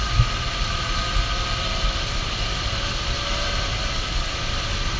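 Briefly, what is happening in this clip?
Steady outdoor background: wind rumbling on the microphone under a faint, slightly wavering motor hum.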